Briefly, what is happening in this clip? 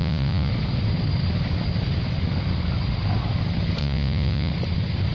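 Steady low rumble and hiss of wind buffeting the microphone outdoors, with a couple of faint ticks.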